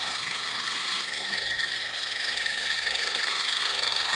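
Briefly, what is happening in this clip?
Gauge 1 live-steam model tram running on a garden railway track.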